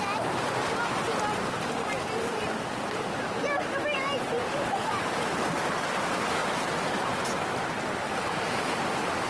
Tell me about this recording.
what you doing? recording the seashore